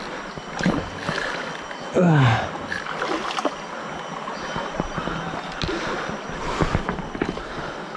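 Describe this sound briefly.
Brown river water rushing steadily, with scattered clicks and knocks.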